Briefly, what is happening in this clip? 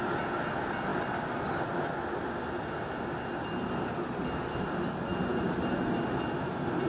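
Metra commuter train pulling away.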